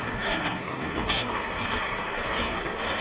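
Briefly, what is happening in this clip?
Scale RC crawler trucks with brushed electric motors driving over loose gravel, their motors and gearboxes whining over the crunch of tyres on stones.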